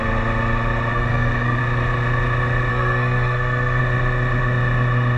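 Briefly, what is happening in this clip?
BMW K1300S inline-four engine running steadily at cruising speed, heard from the rider's position.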